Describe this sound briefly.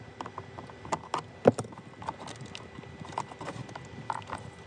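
Irregular small clicks, taps and scrapes of a flathead screwdriver prying at a plastic wiring connector behind the steering column, metal against plastic and bracket. A faint steady high tone runs underneath.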